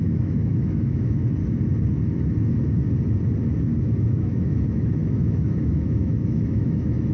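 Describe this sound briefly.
Steady cabin noise of a Boeing 737-900 climbing after takeoff: its CFM56-7B turbofan engines and the airflow, heavy in the low end, with a faint steady whine above.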